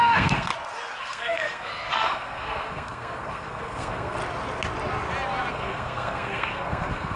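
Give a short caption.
Scattered voices of players and spectators at a baseball game.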